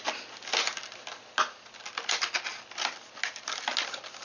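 Irregular clicks and light taps of a small cardboard product box being handled and picked at in the hands, with two sharper clicks in the first two seconds.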